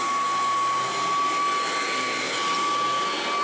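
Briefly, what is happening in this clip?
Royal 883 upright vacuum cleaner running while being pushed over carpet: a steady high motor whine over a loud rush of air.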